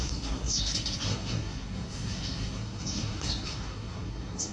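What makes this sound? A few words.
birds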